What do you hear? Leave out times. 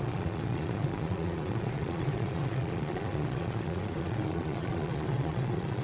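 Combine harvester's diesel engine and machinery running steadily as it cuts wheat, heard from inside the operator's cab: a constant loud drone with a steady low hum.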